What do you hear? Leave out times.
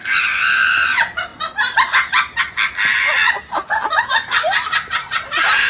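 People laughing hard, in quick repeated bursts of laughter.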